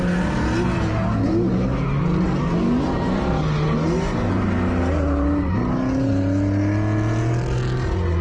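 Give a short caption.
A drift car's engine heard from inside the cabin, revving up and down again and again through a drift run.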